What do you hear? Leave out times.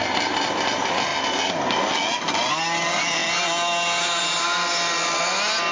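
Several vintage go-kart two-stroke engines running at once on the grid, blipped and revved so their overlapping pitches climb and fall.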